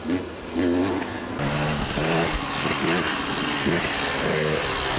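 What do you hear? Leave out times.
KTM 300 EXC single-cylinder two-stroke enduro motorcycle engine, ridden hard, revving up and falling back again and again with the throttle and gear changes, with a few brief drops as the throttle is shut off.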